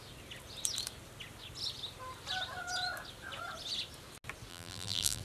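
Small birds chirping over and over, with a chicken calling briefly near the middle.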